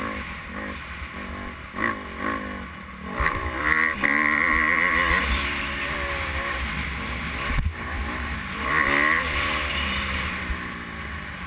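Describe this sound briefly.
Motocross dirt bike engine heard from a helmet-mounted camera while riding the track, its revs rising and falling in pitch again and again as the throttle is worked and the gears change.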